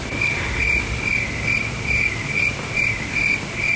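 A cricket chirping faintly and steadily, short single-pitch chirps repeating about two or three times a second.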